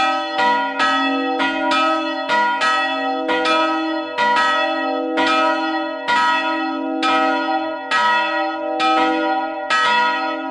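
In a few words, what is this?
church bell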